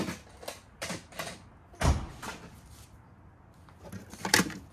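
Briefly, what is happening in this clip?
Vintage toy train cars being lifted out and set down: a series of knocks and clatters.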